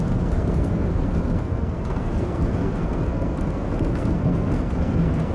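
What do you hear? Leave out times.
Shonan Monorail suspended monorail car running along its track, heard from inside the cab as a steady low rumble of its rubber-tyred running gear and motors.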